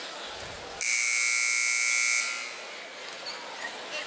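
Arena scoreboard buzzer sounding one steady blast of about a second and a half, starting about a second in and cutting off suddenly: the signal that the timeout is over and play resumes.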